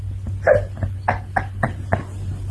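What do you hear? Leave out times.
Domestic cat suckling and chewing on a duvet.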